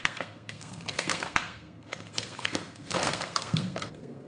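Plastic food packaging crinkling and crackling as it is handled, in two bouts, then going quiet near the end.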